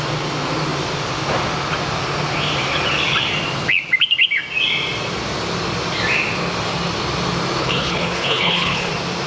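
Red-whiskered bulbul singing short, bright phrases every couple of seconds. The loudest phrase, a quick run of notes, comes about three and a half seconds in. A steady low hum runs underneath.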